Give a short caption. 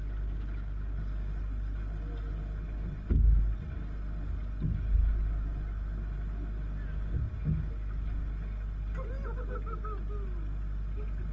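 Steady low rumble on an open fishing boat.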